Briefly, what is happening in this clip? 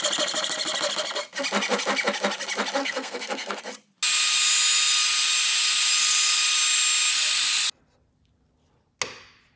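Hand dovetail saw cutting through a hardwood block against a saw guide: a rasping run of quick strokes in several stretches with short breaks between them, the last stretch louder and more even.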